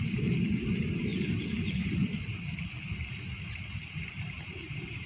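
Lake water lapping at the shore, a steady wash with a low rumble that swells for a couple of seconds about half a second in.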